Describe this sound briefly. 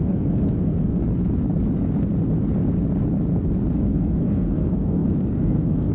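Jet airliner's engines at takeoff thrust, heard inside the cabin as a steady loud low rumble through the takeoff roll and lift-off.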